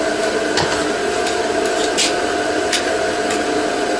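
Stanley BC25BS 25-amp battery charger running while charging a battery: a faint, steady hum, with a few faint ticks.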